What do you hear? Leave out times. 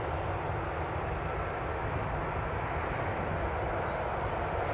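Aircraft engine noise.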